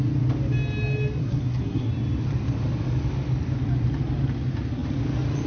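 Steady low rumble of a motor or street traffic, with a brief ringing tone about half a second in.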